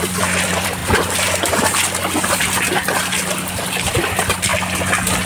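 Carabao (water buffalo) hauling a loaded wooden cart through deep mud: irregular squelching and splashing of hooves and wheels in the wet mud.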